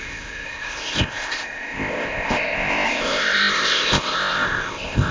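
Electric RC basher car's motor and drivetrain whining: the whine rises in pitch, holds, then falls as the car slows. Three sharp knocks sound over it.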